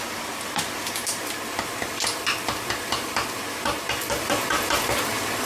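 A hand knocking on the baked rock-salt crust of a salt-baked chicken. There is one sharp knock about half a second in, scattered taps after it, and a quick run of knocks near the end. The crust has set hard as rock in the oven.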